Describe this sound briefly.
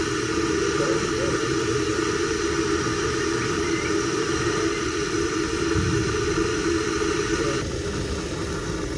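Gas canister camping stove burner running with a steady hiss under a pot of water heating for coffee.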